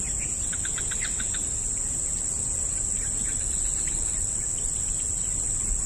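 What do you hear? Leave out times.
A steady high-pitched insect drone, with short pulsing trills rising out of it a few times.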